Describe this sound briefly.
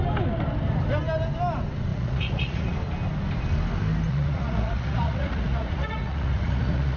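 Busy city street traffic: a steady low rumble of vehicles, with scattered voices of people close by.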